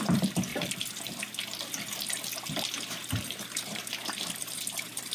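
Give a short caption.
Rain falling outside, a faint steady patter with many small drips.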